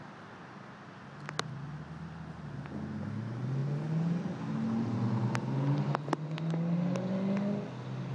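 A passing car's engine accelerating: its note rises, drops at a gear change, rises again and then holds steady, growing louder over the steady hum of traffic. A few sharp clicks sound along with it.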